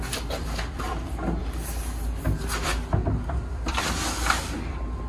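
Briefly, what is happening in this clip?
Wooden desk drawer and hinged cabinet door being handled.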